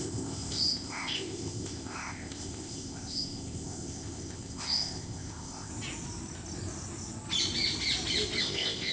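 Birds chirping: single short, downward-curving chirps every second or two, then a quick run of chirps near the end.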